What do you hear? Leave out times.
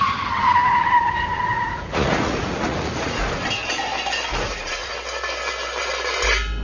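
Vehicle tyres screeching in a skid.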